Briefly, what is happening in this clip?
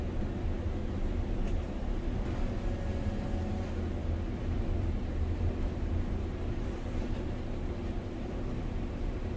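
Inside the cab of a MAN Lion's City city bus with a biogas engine while it drives: a steady low engine drone and dense road rumble.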